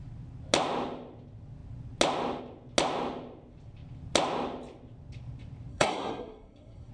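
.22 Walther GSP target pistol shots: five single shots at uneven intervals, each with an echoing tail. A few much fainter sharp ticks fall between the later shots.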